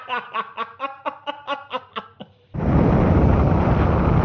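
A man laughing hard in quick rhythmic bursts that fade out. About two-thirds through this cuts to loud, steady wind rush on the microphone from riding along a road.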